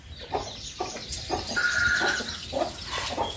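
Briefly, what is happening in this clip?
Flock of backyard chickens clucking: a dense run of short clucks through most of it, with a few longer, higher calls standing out.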